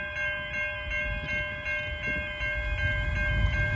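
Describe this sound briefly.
Container freight wagons rolling past with a steady rumble of wheels on rail.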